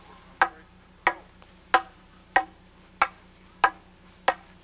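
Wooden fighting staffs clacking together in a steady drilled exchange: eight sharp wooden knocks at an even pace of about one and a half per second.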